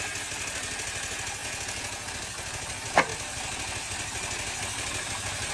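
An engine idling with a steady low pulsing, running without load just after the cut ends. A single sharp knock about three seconds in.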